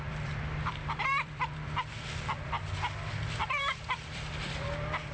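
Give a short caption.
A flock of backyard hens clucking, with a few drawn-out calls and many short clucks, over a steady low rumble.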